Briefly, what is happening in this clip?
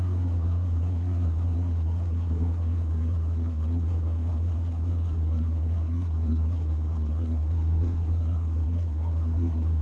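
Fox-body Mustang engine on Holley Dominator EFI idling steadily after a warm start, its fast idle easing down from about 1,300 to 1,150 rpm as the idle settles.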